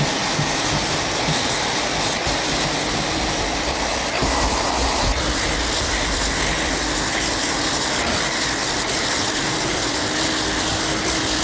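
Festool Rotex random-orbital sander in its aggressive, gear-driven mode, running steadily as it cuts the epoxy fill coat over fiberglass on a wooden kayak hull with 60-grit paper. A dust extractor hums along with it through the hose.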